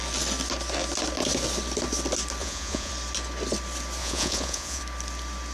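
Cardboard and paper of an advent calendar crinkling and clicking as a door is torn open and a small item is worked out of it. Quick crackles come thick for the first couple of seconds, then thin out to a few scattered clicks.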